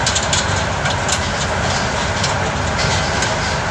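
Repaired Electrolux W65EB machine running: a steady low mechanical rumble with irregular light clicking and rattling over it.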